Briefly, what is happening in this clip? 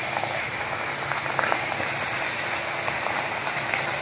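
Hot oil sizzling and crackling steadily around sama-rice (barnyard millet) puris deep-frying in a kadhai, with scattered small pops.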